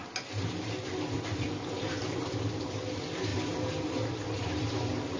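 Semolina cutlets deep-frying in hot oil in a steel wok: a steady sizzling hiss that comes up under half a second in, with a low steady hum underneath.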